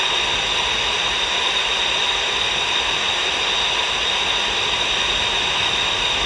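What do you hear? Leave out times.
Steady static hiss from a C. Crane Skywave SSB 2 portable radio tuned to the 124.100 MHz air band, with no voice on the frequency.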